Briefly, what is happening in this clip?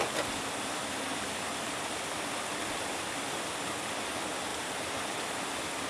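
A steady rushing noise.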